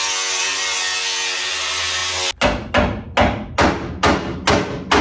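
Angle grinder cutting steel, its pitch sagging slightly under load, cuts off abruptly about two and a half seconds in. A run of sharp, evenly spaced knocks follows, about two a second.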